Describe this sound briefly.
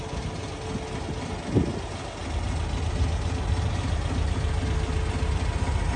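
VW Bus air-cooled flat-four engine idling steadily, growing louder as the engine bay is approached.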